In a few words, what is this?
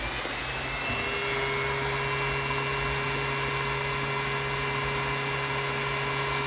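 electric motor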